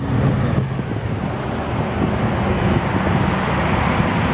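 Steady outdoor background noise with a low hum: wind on the microphone and road traffic. It starts just after a brief cut-out at the very start.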